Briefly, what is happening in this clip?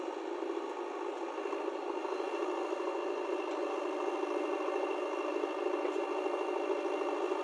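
JCB 3DX Eco backhoe loader's diesel engine running steadily under hydraulic load as the backhoe arm digs and lifts soil. Its note shifts in level a few times as the arm works, with a few faint knocks.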